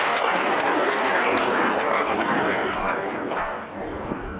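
High-power rocket motor firing: a loud rushing roar that holds steady, then begins to fade about three seconds in as the rocket climbs away.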